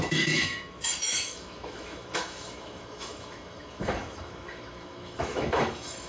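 A metal spoon tapped a few times against the rim of a metal stockpot, ringing, to knock off garlic, followed by a bright clink and a few scattered knocks of things being handled on a kitchen counter.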